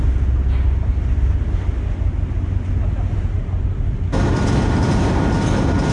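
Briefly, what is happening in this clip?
Wind buffeting the microphone over water, with a boat's engine rumbling low.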